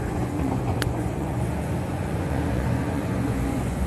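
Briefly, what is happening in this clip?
Steady low rumble of a running vehicle engine.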